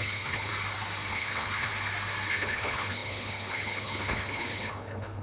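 Cold water running steadily from a kitchen tap as leeks are rinsed of mud, cutting off about four and a half seconds in when the tap is turned off.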